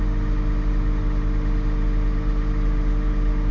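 Caterpillar 938 wheel loader's diesel engine running steadily under hydraulic load as the loader arms are raised on the joystick, heard from inside the cab: a steady hum with several held tones over a low rumble.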